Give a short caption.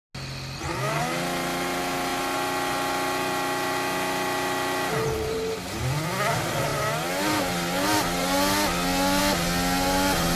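Honda V6 turbo-hybrid Formula 1 engine held at high revs on the grid for a standing start.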